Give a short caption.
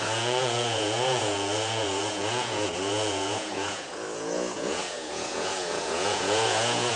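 A chainsaw running, its pitch rising and falling over and over as it is worked.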